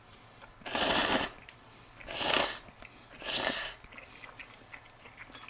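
A person slurping instant ramen noodles in shrimp broth, three slurps about a second apart, then quiet chewing near the end.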